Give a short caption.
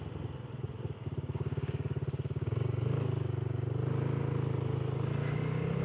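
Motor scooter engine running under way, rising and falling with the throttle through the curves.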